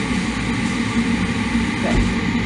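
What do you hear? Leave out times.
A steady mechanical whir with a low hum underneath, unchanging throughout, from a running kitchen fan or appliance motor.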